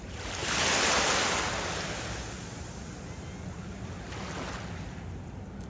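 Small sea waves washing onto the beach: a hissing wash swells up about a second in and fades, and a fainter one follows later, over a steady low rumble.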